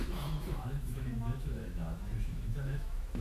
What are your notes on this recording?
soundmap nrw - social ambiences and topographic field recordings